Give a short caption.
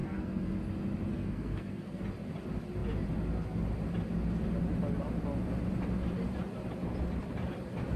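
Steady low rumble of engine and road noise heard inside the cabin of a moving coach bus. A few brief wavering higher-pitched sounds rise above it.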